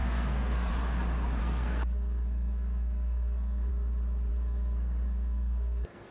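City traffic noise that cuts off about one and a half seconds in, under a loud, deep, steady low hum that starts just after the beginning and stops abruptly about five and a half seconds in.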